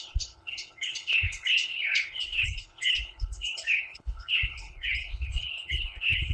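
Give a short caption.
Drum loop from a Processing step sequencer playing through the computer speakers, driven by Wekinator's gesture outputs.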